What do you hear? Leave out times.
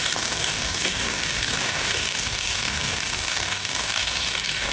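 Hot water being poured off a pan of boiled lasoora (Assyrian plums), a steady splashing hiss that slowly fades.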